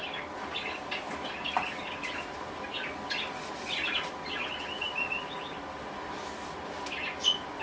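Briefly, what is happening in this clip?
Small birds chirping and tweeting in short, scattered calls.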